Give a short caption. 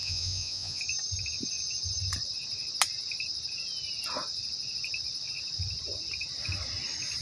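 Night insects, crickets, chirping in a steady high-pitched chorus.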